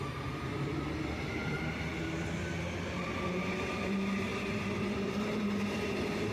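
Queensland Rail electric commuter train pulling along the platform, its traction motors whining in several tones that rise slowly in pitch as it gathers speed, over the steady rumble of the wheels on the rails. It gets a little louder in the second half.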